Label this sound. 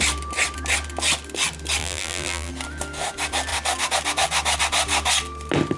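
sanding sponge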